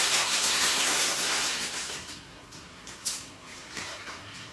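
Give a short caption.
Eating at a table: a few light clicks of a utensil against a small bowl, with chewing.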